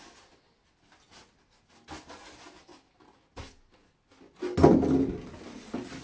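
Handling of monitor packaging: styrofoam and cardboard rubbing and knocking, with a short knock about three and a half seconds in and a louder thump followed by scraping and rubbing about four and a half seconds in.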